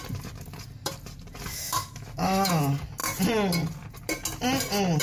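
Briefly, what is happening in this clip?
Metal spoon scraping and clinking against metal cooking pots as smoked fish and chicken are scraped from one pot into another, with many sharp clinks.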